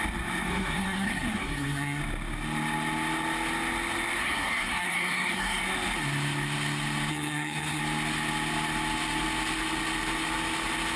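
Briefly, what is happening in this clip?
Spec Racer Ford's engine heard from its open cockpit, running hard at racing speed.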